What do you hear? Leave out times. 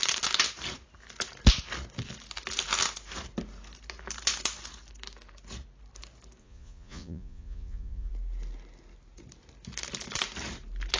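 Clear slime with sugar beads mixed in, kneaded and pressed by hand on a hard counter: irregular sticky crackling and crinkling.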